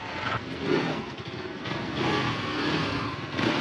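Motorcycle engine revving, its pitch wavering and the sound growing steadily louder.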